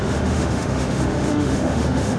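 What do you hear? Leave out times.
SA139 diesel railbus idling while it stands, a steady low hum.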